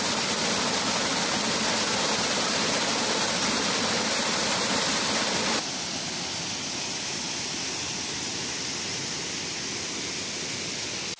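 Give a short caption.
Waterfall pouring into a rocky plunge pool: a steady rush of falling water.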